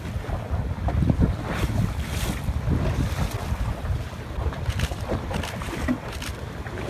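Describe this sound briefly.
Wind noise on the microphone over a small boat on choppy sea, with water slapping irregularly against the hull.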